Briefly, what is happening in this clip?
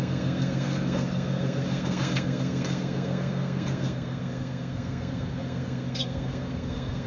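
An engine running steadily at low speed, an even low hum whose pitch and level shift abruptly a few times.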